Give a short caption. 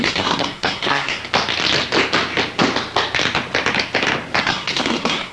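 A group of tap dancers beating out fast, dense taps with their tap shoes on a hard floor: a rapid, unbroken stream of sharp metal clicks.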